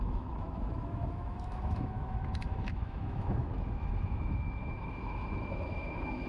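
Street traffic noise heard from a moving bicycle, with wind rumble on the microphone and a slowly rising whine from a passing rail vehicle. A few sharp clicks come about two and a half seconds in.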